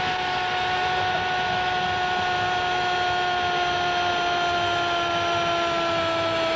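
Brazilian TV football commentator's drawn-out goal shout, one long held note that sags slightly in pitch, over stadium crowd noise.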